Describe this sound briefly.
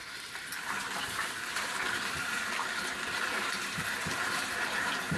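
Hand-cranked metal meat grinder turning, forcing halved raw onions through its cutting plate: a steady grinding noise with many small clicks.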